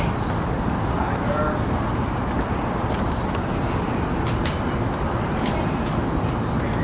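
Steady chorus of night insects: one unbroken high, shrill tone over a low background hiss, with a few faint ticks in the second half.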